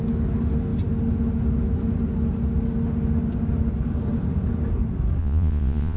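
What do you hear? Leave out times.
Steady low rumble of engine and road noise heard from inside a moving road vehicle, with a constant engine hum.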